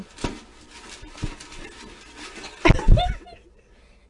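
Slips of paper rustling and rattling in a container as they are shaken, followed about three seconds in by a loud thump with a brief voice sound.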